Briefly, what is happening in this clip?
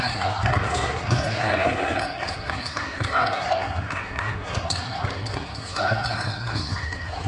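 Basketball dribbled on a hardwood gym floor during a game, with sneaker noise and players' and spectators' voices echoing in the large gym.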